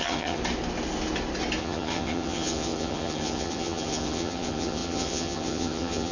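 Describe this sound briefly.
Seasoning being shaken from a spice container onto pizza dough.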